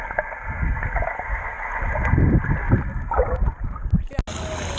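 Muffled underwater sound of a swimming pool, heard through a camera held below the surface: low swishing and gurgling of water stirred by a swimmer's arm strokes, with faint bubble clicks. About four seconds in the camera breaks the surface, and open-air splashing replaces the muffled sound.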